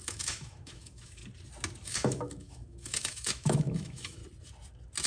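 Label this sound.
scissors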